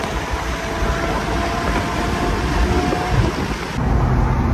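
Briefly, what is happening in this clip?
Ferrari supercar engines accelerating, climbing in pitch in repeated sweeps.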